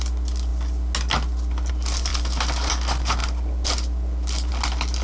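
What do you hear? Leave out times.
Clear plastic blister packaging and small action-figure parts being handled.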